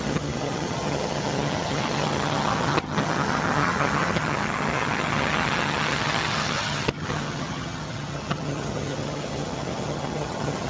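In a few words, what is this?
fireworks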